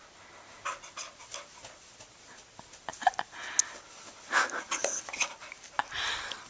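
Mixed-breed dog panting in uneven breaths, with a few sharp clicks about halfway through.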